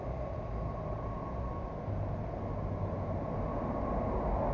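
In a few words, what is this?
traffic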